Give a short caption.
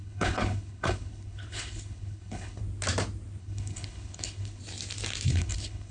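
Thin plastic film crinkling and tearing as it is handled and peeled off a new smartphone.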